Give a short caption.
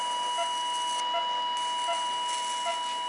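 Electrosurgical (diathermy) unit's steady activation tone as the cautery pencil cuts tissue.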